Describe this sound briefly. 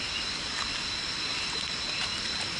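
Night forest chorus of frogs and insects: steady high trills with rapid pulsing, over scattered sharp clicks and snaps. A rushing hiss.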